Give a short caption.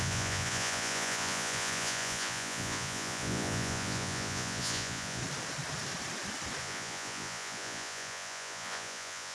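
Strong storm wind rushing through palms and trees, a steady noise with gusts that buffet the microphone in low rumbles.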